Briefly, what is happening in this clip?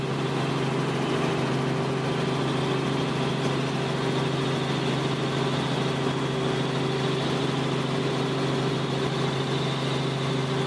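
Steady drone of a light helicopter's engine and rotors heard inside the cabin in cruise flight: a strong, even low hum with a thin high whine above it.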